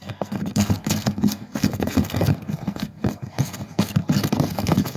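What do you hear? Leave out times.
Hands kneading and squeezing sticky slime in a plastic bowl.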